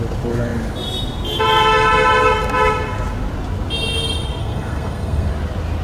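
A vehicle horn honking twice at a steady pitch: a held blast of a little over a second about one and a half seconds in, then a shorter toot about three and a half seconds in.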